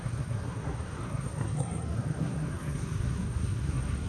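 Busy city road traffic heard from a moving motor scooter: a steady, loud low rumble of engines and road noise.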